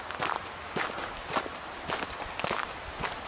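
Footsteps on a gravel path at a steady walking pace, about two steps a second.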